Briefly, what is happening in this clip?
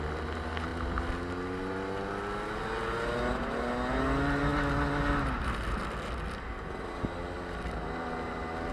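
Onboard sound of a Sodi kart's Rotax two-stroke engine at race pace.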